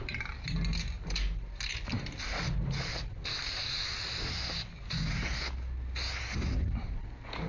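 Aerosol spray paint can hissing in several short bursts as it marks a line on a concrete block wall. The longest burst is about a second and a half, followed by two shorter ones. A few sharp clicks and knocks come before the spraying.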